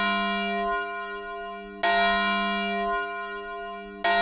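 A single church bell tolling, struck at the same pitch about every two seconds. Each stroke rings on and slowly fades: the ringing of one stroke is heard first, then two more strokes follow.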